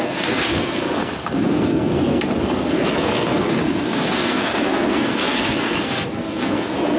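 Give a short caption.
Snowboard sliding and carving over packed snow, a rough scraping rush that swells and fades with each turn, mixed with wind buffeting the microphone.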